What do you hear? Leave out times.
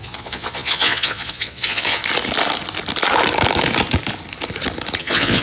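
A Panini Prizm basketball retail card pack's wrapper being torn open and crinkled by hand.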